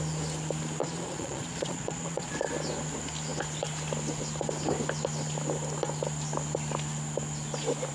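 Footsteps on a muddy dirt trail, irregular footfalls two or three a second, over a steady high insect drone from the tropical forest and a steady low hum.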